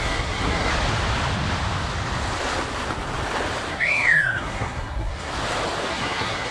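Wind buffeting the microphone over the rush of choppy sea water around a sailboat under sail. About four seconds in, a single short whistle rises and then drops in pitch.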